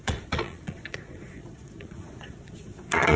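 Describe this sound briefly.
Scattered knocks and clatters of baking utensils handled and set down on a countertop.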